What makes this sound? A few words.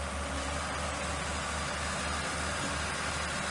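bulldozer engine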